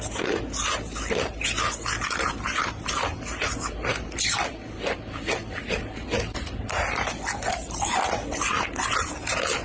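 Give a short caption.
Hard freezer frost crunching and crackling in repeated bursts of sharp, crisp cracks.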